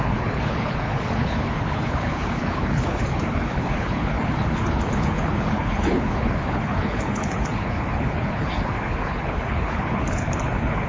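Distant jet engines of an Airbus A319 on final approach: a steady low rumble that neither rises nor fades. A few faint, short, high chirps come in quick clusters several times over it.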